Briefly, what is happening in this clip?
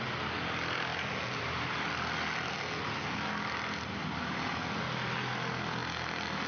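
Street stock race cars running at speed around an oval track, their engines blending into a loud, steady din with no letup.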